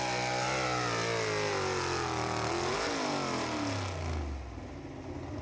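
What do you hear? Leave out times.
Pro stock 4x4 pulling truck's engine revving up hard as the truck starts its pull and holding at high revs, with the pitch wavering, while it drags the weight sled down the track.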